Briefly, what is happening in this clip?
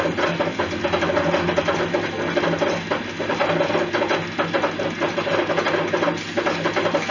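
Metal lathe running with its cutting tool turning a taper on a solid brass billet, throwing off chips: a steady machine hum with dense, rapid clatter.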